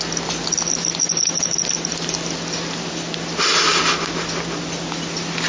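A young ferret grooming its face with its paws: faint quick clicks of licking a second or two in, and one short, louder rush of noise about three and a half seconds in.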